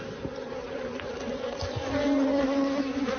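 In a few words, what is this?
honeybee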